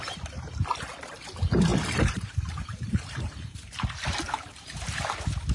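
Shallow muddy water splashing and sloshing as a fishing net is hauled and shaken through it by hand, in irregular splashes, loudest about one and a half seconds in.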